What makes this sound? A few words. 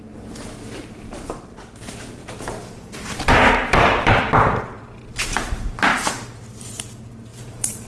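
air blow gun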